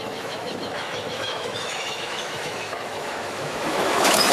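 Recycling-plant machinery clattering and rattling steadily, with faint squeaks, swelling into a louder burst of noise near the end.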